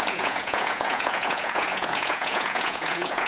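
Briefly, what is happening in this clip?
Small audience applauding, many hands clapping steadily, with some voices among it.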